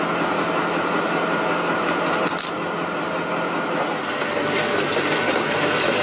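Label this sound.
pipe-laying machine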